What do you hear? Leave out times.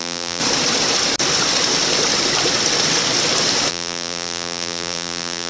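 Water running steadily through a breached beaver dam, an even rushing hiss with no breaks.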